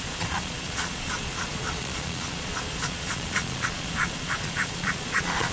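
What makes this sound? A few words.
paintbrush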